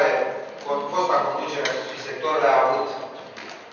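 Speech: a person talking, in continuous phrases with short pauses.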